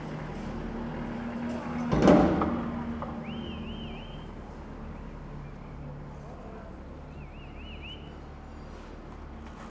taormina, piazza IX.aprile - piazza IX.aprile, morning
same place in the morning, clean up service
Taormina ME, Italy